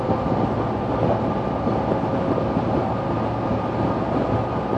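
Steady rumble inside a car cabin, with a faint even hum running through it.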